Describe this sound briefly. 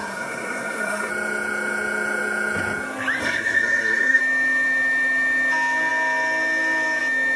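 Mazak Integrex i-200 multitasking CNC machine running.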